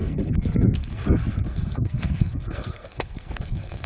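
Wind buffeting the microphone in an uneven, gusty rumble that rises and falls, with scattered sharp clicks and knocks.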